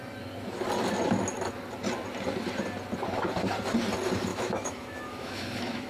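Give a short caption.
Handling noise from a fabric-covered semi-rigid AGV helmet case being turned over in the hands: rubbing and scuffing with a few sharp knocks.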